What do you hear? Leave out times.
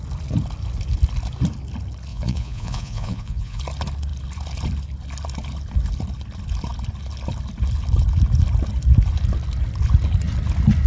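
Water pouring from a plastic jerrycan onto dry soil at the base of a newly planted sapling.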